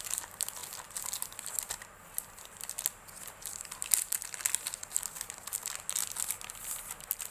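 Clear plastic wrapping being pulled off a roll of green flat latex slingshot band, rustling in quick, irregular crackles that thin out shortly before the end.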